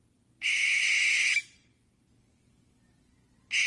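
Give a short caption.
Owl screeching.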